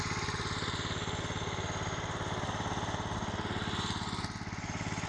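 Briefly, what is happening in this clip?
Small lawn-tractor engine running steadily under load while pulling a heavy trailer.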